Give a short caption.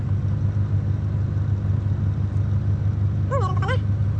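Car engine idling steadily, heard from inside the cabin with the air-conditioning compressor engaged by the thermostat.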